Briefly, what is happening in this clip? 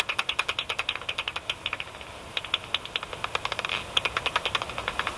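Japanese house bat (Pipistrellus abramus) echolocation calls, made audible by a bat detector: fast trains of dry clicks that come in runs, some stretches packed much more densely than others.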